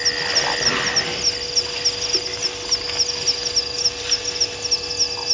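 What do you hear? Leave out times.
Night chorus of frogs.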